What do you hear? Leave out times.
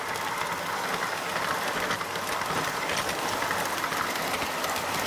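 LGB G-scale model train running on its track, heard close up from a car riding on the train: a steady whir of the locomotive's electric drive and the wheels on the rails, with scattered light clicks from the track.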